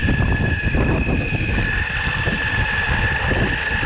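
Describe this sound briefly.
Onsra Black Carve belt-drive electric skateboard riding along: motor whine at several pitches that drift up and down with speed, over wheel rumble on the pavement and wind on the microphone.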